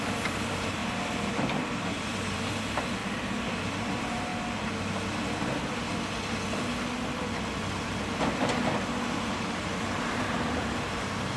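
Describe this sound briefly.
Caterpillar crawler excavator's diesel engine running steadily as it digs.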